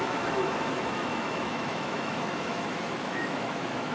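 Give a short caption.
Alstom Citadis Spirit light-rail train rolling in along the platform and slowing to a stop: a steady rumble and hiss of wheels, with a faint whine from the drive.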